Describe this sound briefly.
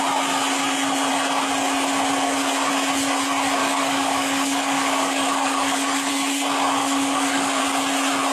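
Shop-Vac wet/dry vacuum switched on.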